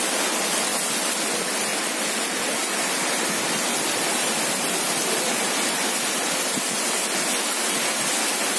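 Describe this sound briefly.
Rain falling steadily: a dense, even hiss.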